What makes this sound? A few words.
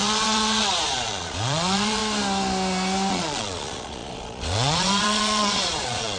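chainsaw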